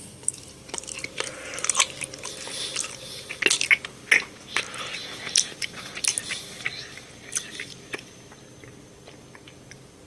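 A person chewing food close to the microphone, with crunchy bites and sharp clicks, busiest in the middle and dying away about eight seconds in.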